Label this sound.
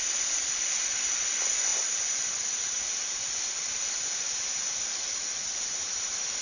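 voice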